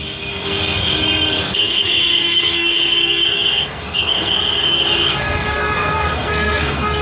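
Traffic wading through a flooded street: car horns honking in long held blasts, several in a row, over engine rumble and the wash of water around the wheels.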